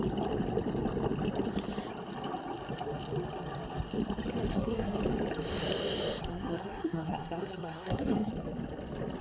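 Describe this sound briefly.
Scuba regulator breathing heard underwater.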